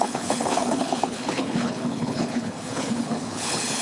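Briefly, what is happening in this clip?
Passenger trains rolling slowly through a curved station throat: a TGV and a locomotive-hauled TER train. Thin, high wheel squeal comes from the curve, over a steady rumble and clatter of wheels over points and rail joints.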